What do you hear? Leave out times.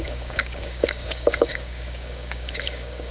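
A person chewing a bite of bread with hot sauce, close to a headset microphone: quiet, irregular mouth clicks and chewing sounds.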